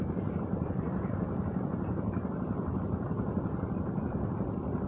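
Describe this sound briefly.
A motor running steadily with a constant low hum.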